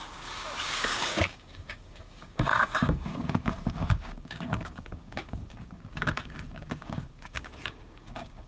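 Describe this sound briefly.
Fingers and long nails handling and opening a thin white cardboard box: scattered taps, clicks and scraping.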